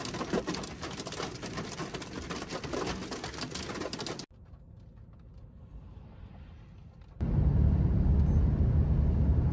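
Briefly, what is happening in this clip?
Hail and rain falling, a dense patter of many small impacts on the ground.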